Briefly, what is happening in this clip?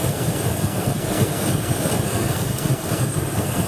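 Ski plane's engine and propeller droning loudly and steadily, with a faint steady high whine above the drone.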